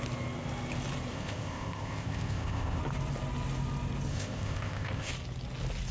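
Toyota 105-series Land Cruiser engine running steadily at low crawling speed, with scattered sharp cracks and crunches from the tyres rolling over stones and sticks.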